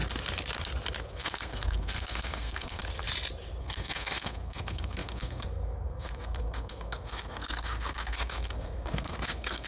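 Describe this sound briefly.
Rustling and crinkling of small paper parts packets being handled.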